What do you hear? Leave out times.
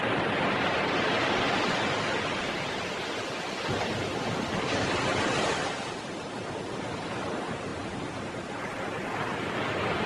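Ocean surf.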